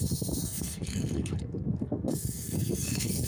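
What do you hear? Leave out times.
Aerosol spray paint can hissing in long spurts as a tag is sprayed onto a concrete wall.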